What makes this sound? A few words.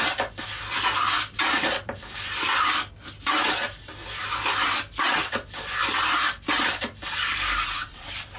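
hand plane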